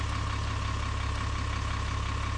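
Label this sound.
car engine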